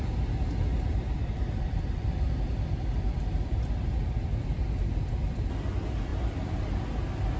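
Steady low rumble of a large car ferry under way, heard from inside the ship: the drone of its engines and hull, running evenly with no rise or fall.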